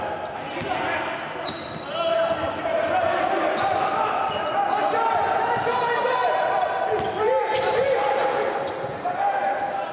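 Basketball dribbled on a hardwood gym floor during live play, with players' voices calling out and echoing around a large sports hall.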